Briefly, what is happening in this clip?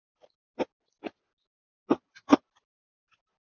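Crisp fried fuchka (pani puri) shells crackling and crunching.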